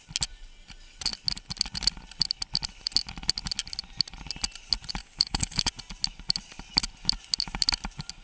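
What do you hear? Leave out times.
Mountain bike and its mounted camera rattling and clattering without a break as it rolls fast over a rough gravel and stone track, with tyre and wind noise underneath.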